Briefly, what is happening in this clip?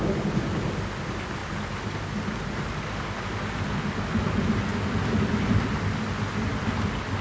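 Thunder.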